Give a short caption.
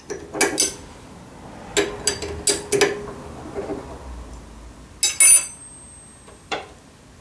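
A few scattered clicks and knocks of hands working the milling machine.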